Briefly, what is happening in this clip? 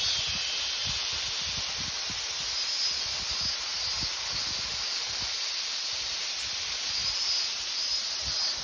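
Cicadas singing in the trees: a high, pulsing buzz that swells and fades in repeated phrases over a steady high hiss.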